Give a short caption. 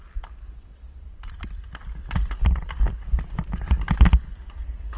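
Roller hockey play on a wooden rink floor: a steady low rumble of inline skate wheels rolling, with sharp clacks of hockey sticks striking the floor and puck.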